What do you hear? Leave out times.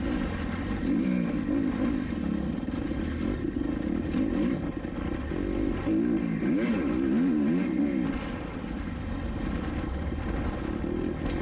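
Kawasaki KX250XC dirt bike engine being ridden hard, its revs rising and falling over and over as the throttle is worked and the gears change.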